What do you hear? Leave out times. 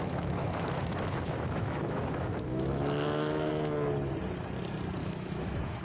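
Steady engine hum and road noise from a moving vehicle in traffic, with wind buffeting the microphone.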